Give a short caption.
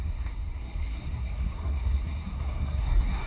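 Wind buffeting the microphone of a camera carried aloft, a steady low rumble with a few sharp clicks scattered through it.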